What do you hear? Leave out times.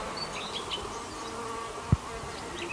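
Horned mason bees buzzing with a steady hum, over background birdsong of many short high chirps.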